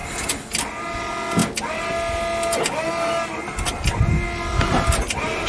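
A tank's electric oil pump motor running with a steady, several-toned whine that dips and recovers about once a second.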